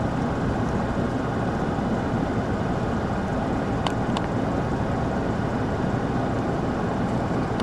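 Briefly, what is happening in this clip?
Steady low vehicle rumble.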